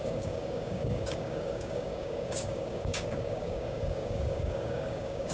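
Steady low hum of room tone with several light clicks and taps scattered through.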